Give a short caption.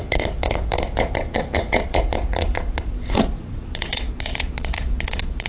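Long fingernails tapping rapidly on a wooden paddle hairbrush's back and handle: quick flurries of light, sharp wooden clicks with a few short pauses.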